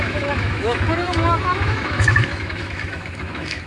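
An engine running steadily with a low, evenly pulsing rumble, with indistinct voices over it; the sound cuts off suddenly near the end.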